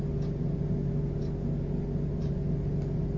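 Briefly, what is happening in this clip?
Steady mechanical hum made of several held low tones.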